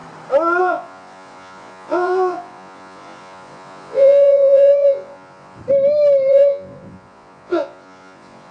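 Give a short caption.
A man's voice calling and singing wordless vowel tones into the large plaster-lined wooden horn of a homemade phonautograph during a recording test.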